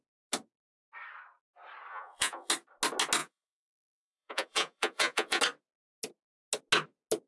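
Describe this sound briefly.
Small magnetic balls clicking sharply as they snap onto one another, one at a time and in quick runs.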